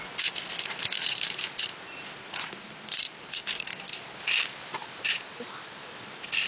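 Pearls clicking and rattling against each other and the shell as they are scooped and sorted by hand, in irregular little clusters of small clicks.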